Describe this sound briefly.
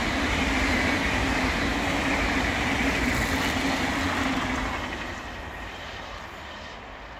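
A VR double-deck InterCity electric train passing at speed.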